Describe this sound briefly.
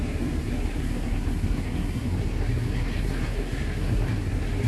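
Car engine and road noise heard from inside the car, a steady low rumble as it climbs a steep mountain road.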